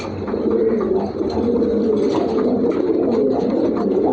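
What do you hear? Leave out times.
Domestic pigeons cooing, many at once: a steady, low chorus of overlapping coos.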